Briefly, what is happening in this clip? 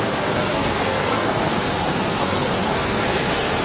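Magnesium wire treatment station at work: a loud, steady rushing noise as magnesium wire is fed into a ladle of molten iron to make ductile iron.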